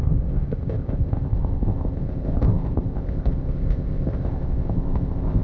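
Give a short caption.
Car driving over a rough gravel and sand desert track.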